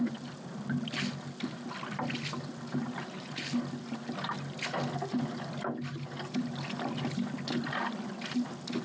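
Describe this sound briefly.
A paddle dipping and pulling through sea water, with small splashes and drips coming steadily through the strokes.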